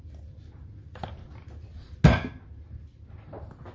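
Ketchup squeeze bottle being put down: a light click about a second in, then one sharp knock about two seconds in.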